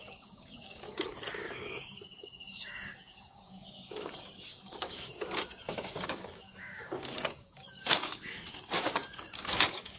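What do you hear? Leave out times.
Small birds chirping and twittering in a steady chorus.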